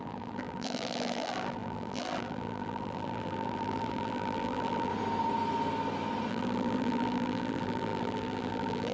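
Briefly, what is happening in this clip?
A motor runs steadily with a held whine, broken by several short, loud bursts of noise, some single and one a quick run of four or five.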